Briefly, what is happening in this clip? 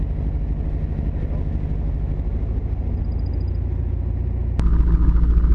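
Single-engine Mooney's piston engine and propeller droning steadily on final approach, heard from inside the cabin.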